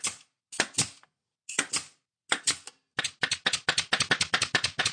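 Pneumatic brad nailer firing brads through an HDPE strip into plywood, each shot a sharp click. Four shots come under a second apart, then a fast run of about eight a second from about three seconds in.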